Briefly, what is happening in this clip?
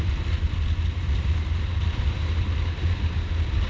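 Ducati Multistrada motorcycle engine running steadily under way.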